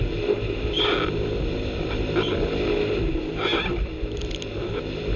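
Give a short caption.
Jet ski engine running steadily at speed, with scattered short thuds as the hull slaps over the chop.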